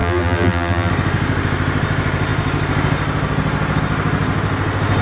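Husqvarna riding lawn mower engine running steadily at idle with an even, rapid pulse.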